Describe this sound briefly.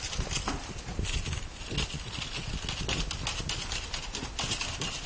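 Irregular light clicks and taps from a cat at play, batting at a wand toy on a rug and bare floorboards.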